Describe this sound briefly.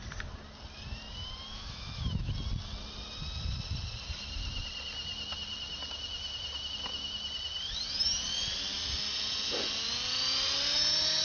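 Electric KDS 450 Pro flybarless RC helicopter spooling up.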